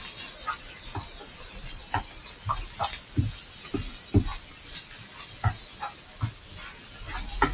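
Diced bacon and sliced ham frying in a pan, a steady sizzling hiss, with short scattered knocks and scrapes of a utensil stirring them.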